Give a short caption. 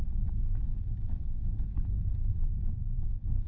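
Renault Clio driving along a rough dirt track, heard from a camera on its bonnet: a steady heavy low rumble of engine, tyres and wind on the microphone.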